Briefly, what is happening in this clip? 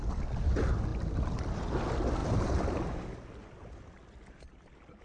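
Sea water splashing and sloshing right around a body-worn camera just after a parachute landing in the water. It goes muffled for a moment as the camera dips under.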